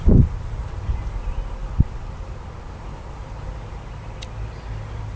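A distant house alarm sounding as a faint steady tone. A short low thump comes under half a second in, and a single sharp click follows a little later.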